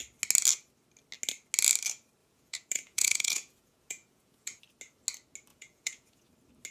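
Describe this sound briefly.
Balisong (butterfly knife) trainer being flipped.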